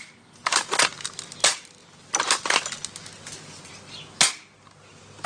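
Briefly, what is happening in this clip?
Airsoft gun firing BBs at a laptop: three sharp cracks, the last the loudest, with bursts of lighter clicking and rattling between them.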